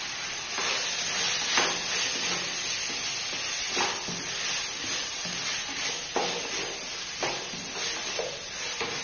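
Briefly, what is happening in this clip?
Wooden spatula stirring and scraping spiced chicken in a pot as it sautés, over a steady sizzle of frying.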